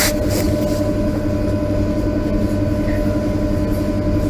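Interior of a Berlin U-Bahn H97 train: a steady low rumble with a constant electrical hum of several tones, and a brief hiss right at the start.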